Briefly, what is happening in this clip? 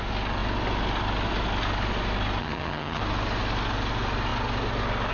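Tractor truck's diesel engine idling steadily.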